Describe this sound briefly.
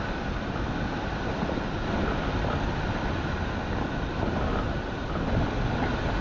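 Steady noise of a vehicle under way.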